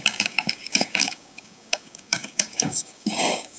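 Irregular light clicks and taps of a plastic hook and rubber bands against the pegs of a plastic bracelet loom as bands are hooked along a chain, with a brief soft rustle near the end.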